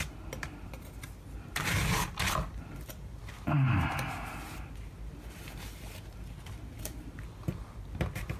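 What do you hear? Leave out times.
Hands rubbing and pressing a freshly glued cardstock page flat on a plastic sheet: short bursts of rustling and rubbing, with a few light taps in between.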